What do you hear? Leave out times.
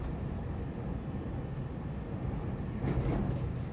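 Stockholm metro train running, heard from inside the car: a steady low rumble with scattered sharp clicks from the track.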